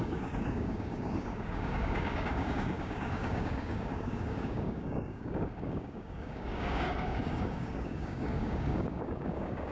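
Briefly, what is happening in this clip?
Double-stack container well cars of a freight train rolling past with steady wheel-on-rail noise.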